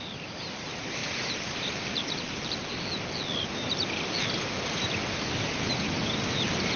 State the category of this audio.
Soundscapes > Nature